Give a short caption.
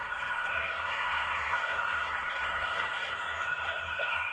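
An electric siren sounding for a ceremonial launch.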